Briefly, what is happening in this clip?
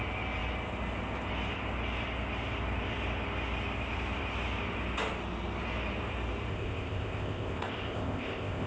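Battery-powered disinfectant sprayer running steadily, its pump and spray wand making a continuous hiss over a low hum.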